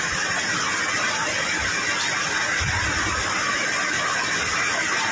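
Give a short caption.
Steady, even hiss.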